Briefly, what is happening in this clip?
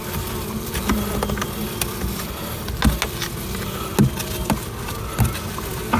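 Honey bees buzzing steadily around an exposed colony, with scattered sharp clicks and knocks of a serrated blade cutting comb away from the wooden boards.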